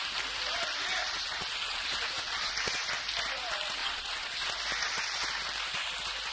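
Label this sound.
audience applause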